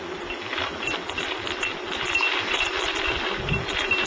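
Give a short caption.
Mountain bike coasting downhill over an icy, snow-covered road: steady tyre noise over the crusted snow and ice, with frequent clicks and rattles from the bike.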